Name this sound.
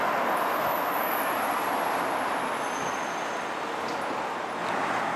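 traffic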